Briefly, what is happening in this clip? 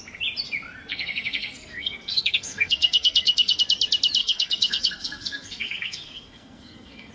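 Songbirds singing.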